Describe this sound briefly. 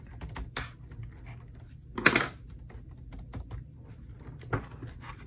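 Keys of a replacement HP 15 laptop keyboard clicking irregularly as hands press down across it to seat it in the frame.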